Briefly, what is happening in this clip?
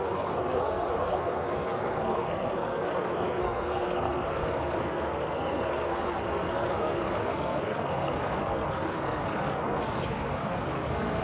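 Insects calling in a high, rapidly and evenly pulsing trill that runs steadily, over a steady lower background noise.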